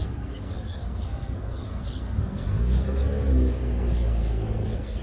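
A car's engine running close by and accelerating, a low rumble that swells about halfway through as its pitch slowly rises.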